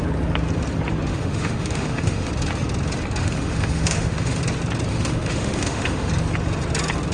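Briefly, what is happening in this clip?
Busy airport terminal hall heard on the move: a steady low rumble and hum with scattered clicks and knocks.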